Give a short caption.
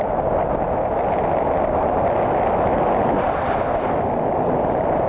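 Adventure motorcycle riding along a gravel road: a steady rush of wind on the microphone mixed with engine and tyre noise.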